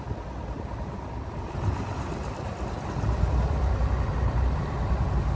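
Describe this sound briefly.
John Deere 4230 tractor's six-cylinder diesel engine running as the tractor is driven.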